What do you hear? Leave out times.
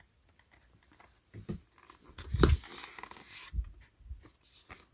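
Cardboard retail box being handled and turned over in the hands: faint, scattered rustles, rubs and light taps.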